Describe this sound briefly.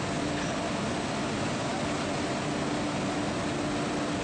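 Industrial laundry machinery running: a steady, loud mechanical noise with a constant hum.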